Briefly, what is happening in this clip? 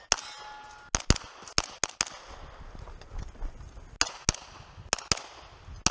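Strings of quick single shots from an MP5 carbine, in pairs and short runs.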